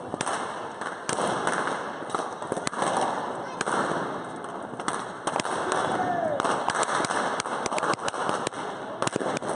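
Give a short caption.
Balloons from a giant balloon-sculpture dragon being popped by a crowd: a rapid, irregular stream of sharp pops over crowd chatter.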